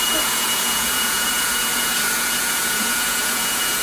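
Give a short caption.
Handheld stick vacuum cleaner running steadily, with a high whine over its motor and airflow noise.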